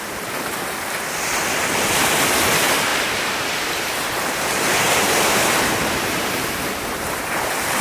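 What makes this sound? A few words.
ocean waves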